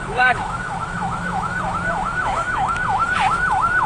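Police car siren in its fast yelp mode: a tone sweeping up and down about four times a second. A short shout cuts in about half a second in.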